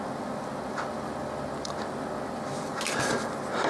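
Steady background noise with a few faint ticks, then a short clatter of light metal clicks about three seconds in as the solder wire is set down and steel tweezers are picked up from the bench.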